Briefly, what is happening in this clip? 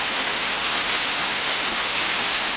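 A steady, even rain-like hiss at a constant level, with no speech.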